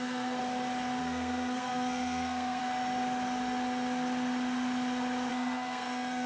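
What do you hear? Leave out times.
High-speed spindle motors of a Zhan Fei SDC-1500 CNC mortising machine running with a steady whine.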